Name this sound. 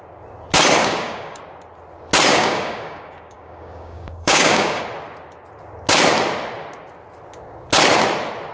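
pistol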